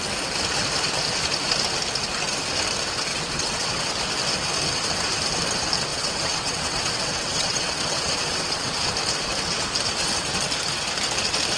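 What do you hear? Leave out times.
Heavy downpour of rain mixed with hail pelting wet asphalt and trees.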